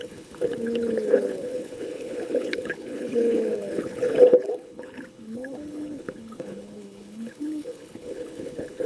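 Muffled underwater sound from a submerged camera: water gurgling, with a steady hum and many short wavering tones.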